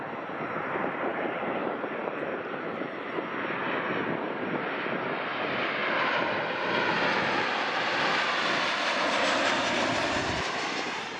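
Boeing 737 airliner on final approach with gear down, its twin jet engines making a rushing noise that grows louder as it passes close by, with a slow sweeping, phasing tone. The sound drops away abruptly near the end.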